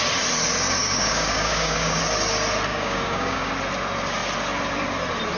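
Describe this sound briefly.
Volvo wheel loader's diesel engine running steadily under load as it raises its bucket to load a dump trailer.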